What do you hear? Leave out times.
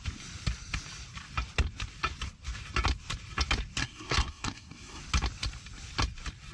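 Hands kneading and slapping seasoned minced meat in a metal tray: wet squishes with irregular sharp taps and knocks against the tray, over a steady low rumble.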